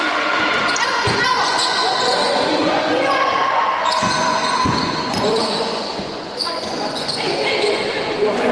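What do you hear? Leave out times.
Basketball game play in a large sports hall: a basketball bouncing on the hardwood court, with many short knocks and players' voices calling out.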